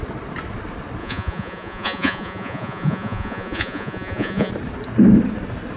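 China bowls and a ceramic spoon clinking at a table, a scatter of short sharp clicks, with one louder, duller bump about five seconds in.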